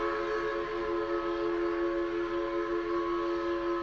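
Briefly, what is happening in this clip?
Train horn sounding one long chord of several notes.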